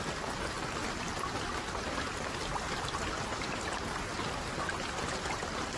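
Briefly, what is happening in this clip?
Steady hiss like rain falling on a surface, with faint scattered ticks.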